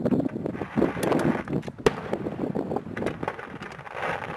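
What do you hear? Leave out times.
Fireworks display: a dense, rapid crackle of bangs from rising comets and bursting aerial shells.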